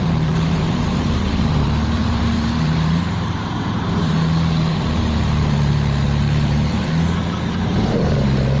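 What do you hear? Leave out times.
Carlton 8018 stump grinder's engine running hard as its cutter wheel chews into an oak stump. The engine note sags and recovers again and again as the teeth bite.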